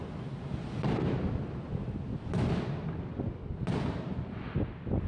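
Aerial firework shells bursting: four loud booms about a second and a half apart, each rumbling away afterwards, then a few smaller, quicker bangs near the end.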